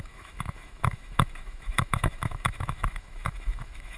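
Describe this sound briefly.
Trek Rail 9.8 electric mountain bike ridden over a rough dirt singletrack: irregular clatter and knocks from the bike over rocks and roots, on a steady low rumble of tyres and wind.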